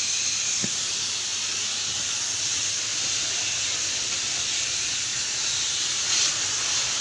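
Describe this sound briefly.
High-pressure water spray hissing steadily from a hose nozzle onto an air-conditioner unit during a wash, swelling louder a few times as the jet moves.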